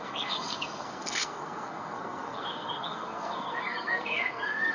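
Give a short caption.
Small birds singing in the reeds, a string of short chirping and warbling phrases repeated again and again over a steady background hiss.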